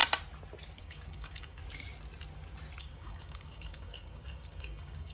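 Small dogs eating kibble mixed with wet food from bowls: soft, irregular chewing and crunching ticks. A few sharp clicks right at the start, from a spoon knocking against a bowl, over a steady low background hum.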